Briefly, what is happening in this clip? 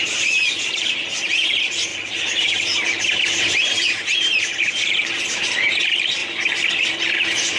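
A flock of budgerigars chattering without a break: many quick chirps and squawks overlapping at once.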